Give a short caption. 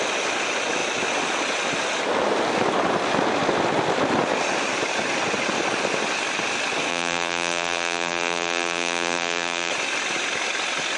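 A 1926 Ford Model T speedster's engine running at cruising speed on the move, with rattles and wind and tyre noise on wet pavement.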